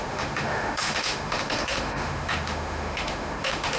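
Computer keyboard being typed on: faint, irregular keystrokes, a dozen or so spread across the few seconds, with a short cluster near the end.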